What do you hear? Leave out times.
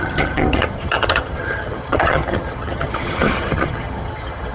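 Hand screwdriver driving the hold-down screws of a plastic rooftop RV air-conditioner cover, with scattered clicks and knocks from the tool and the plastic shroud.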